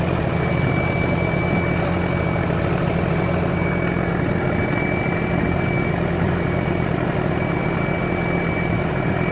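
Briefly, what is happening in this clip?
Fishing boat's engine running steadily, a constant low drone.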